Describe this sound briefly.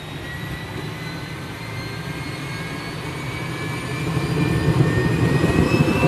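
Helicopter turbine engine spooling up.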